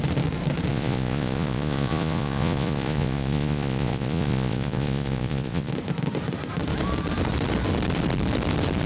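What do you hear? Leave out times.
Fireworks display: a dense, continuous crackle of many shells and fountains going off at once, over a steady low rumble.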